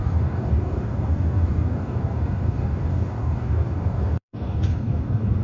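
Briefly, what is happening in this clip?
Steady airliner cabin noise at cruise: a deep, even rumble of engines and rushing air.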